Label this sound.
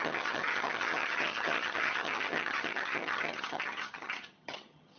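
applause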